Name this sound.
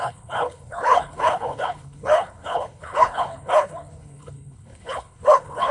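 dog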